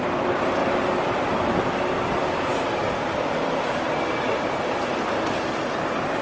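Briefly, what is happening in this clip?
Diesel engine of a double-decker touring coach running at low speed, close by, as the coach squeezes through a tight turn.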